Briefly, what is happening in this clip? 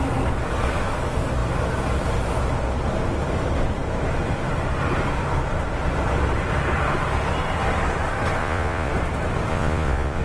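Volvo 9600 multi-axle sleeper coach under way on the highway, heard from inside the cabin: a steady low diesel engine drone with tyre and road noise.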